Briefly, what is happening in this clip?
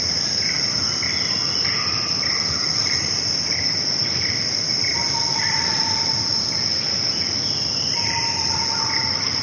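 A steady, high-pitched drone of forest insects that never lets up, with a faint pulsing insect chirr beneath it and scattered faint bird calls.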